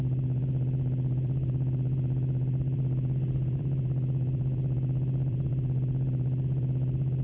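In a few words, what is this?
car engine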